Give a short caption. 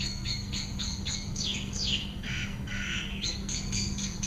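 Small birds chirping.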